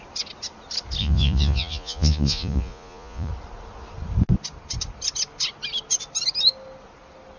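Sedge warbler singing: two runs of short, rapid chattering notes, the second ending in fast trills about six and a half seconds in. Low muffled thumps sound under the first run and once in the pause between the runs.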